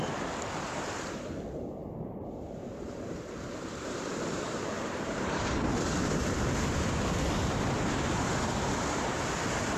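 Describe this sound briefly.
Ocean surf breaking and washing over jetty rocks, with wind buffeting the microphone.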